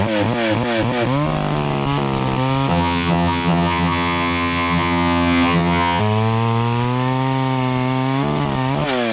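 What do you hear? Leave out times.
McCulloch Mac 610 two-stroke chainsaw running at full throttle and cutting through a log.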